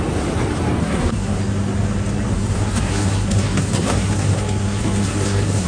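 Steady low hum of running machinery, setting in about a second in over a general noisy din.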